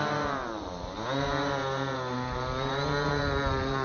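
A quadcopter built from a taxidermied cat, its four propellers buzzing in flight. The pitch sags about a second in as the rotors slow, climbs back over the next second, then holds fairly steady with slight wavering.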